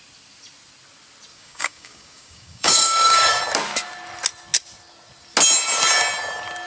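Two Glock 48 pistol shots about three seconds apart, each followed by a metallic ringing that dies away over a couple of seconds, with a few light clicks between them.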